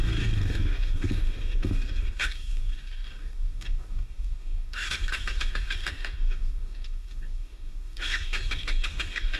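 Honda XR 200's single-cylinder engine running, its note falling away about one and a half seconds in, with a few sharp clicks. Later come two short, rapidly pulsing high buzzes, each about a second and a half long.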